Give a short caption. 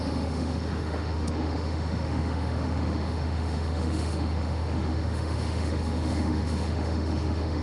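Cummins ISC inline-six diesel of a NovaBus RTS transit bus heard from on board, running at a low steady hum.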